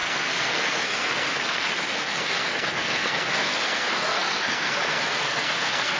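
Heavy hail mixed with rain coming down hard, a loud, steady wash of countless small impacts without a break.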